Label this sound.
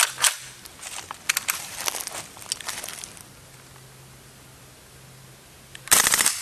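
submachine gun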